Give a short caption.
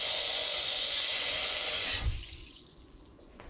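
Diced raw potato cubes scraped off a wooden cutting board and dropping into a stainless steel pot, a run of knocks and thumps.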